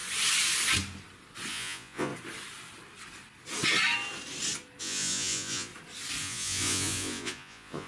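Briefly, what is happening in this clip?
Woodworking assembly sounds: knocks and scrapes of plywood panels being handled, and several short runs of a cordless driver driving screws.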